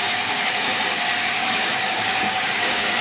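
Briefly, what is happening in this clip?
Sawmill band saw running and cutting lengthwise through a sengon (Falcataria) log: a steady, loud, high-pitched machine noise of blade and motor whose tone shifts several times as the cut goes on.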